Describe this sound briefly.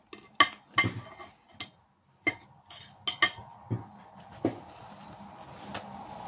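Metal fork and knife clinking and scraping against a ceramic plate in a series of sharp clicks, ending with the cutlery being set down on the plate.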